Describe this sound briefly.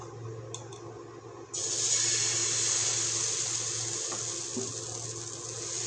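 Wheat-flour dosa batter sizzling on a hot dosa griddle.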